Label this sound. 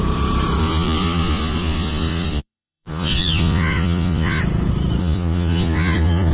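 bird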